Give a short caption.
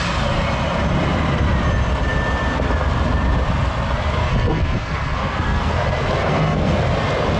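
1994 Chevrolet 3500HD truck's engine idling steadily.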